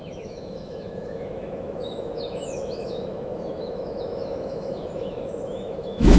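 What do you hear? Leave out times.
Small birds chirping many times over a steady low hum.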